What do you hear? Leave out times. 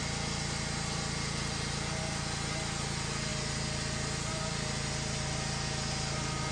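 Wood-Mizer LT35 portable band sawmill running steadily, its engine and band blade turning as the saw head moves along a white oak log.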